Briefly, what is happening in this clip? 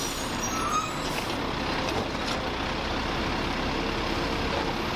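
Garbage truck engine running steadily, with clanks and knocks as a trash cart is tipped into a rear loader's hopper.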